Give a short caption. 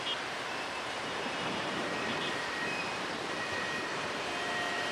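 Surma Mail passenger train rolling past, its coaches clattering steadily over the rails.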